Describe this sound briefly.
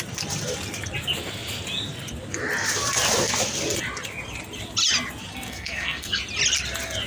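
House crows cawing while they feed: short harsh caws from several birds.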